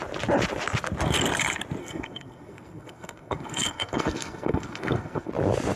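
Irregular high-heeled footsteps with knocks and rustling of clothing against the phone's microphone. They pause for about a second and a half about one and a half seconds in, then start again.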